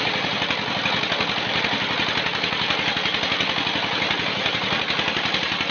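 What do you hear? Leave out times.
A sawmill's engine running steadily and loud.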